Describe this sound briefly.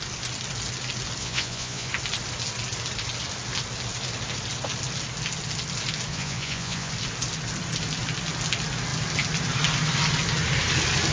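Steady rain falling, with many individual drops ticking close by over a constant hiss.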